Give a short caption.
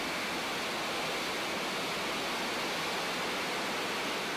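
Steady jet noise from a Boeing C-17 Globemaster III's four Pratt & Whitney F117 turbofan engines as the aircraft moves along the runway, an even hissing rush that holds level throughout.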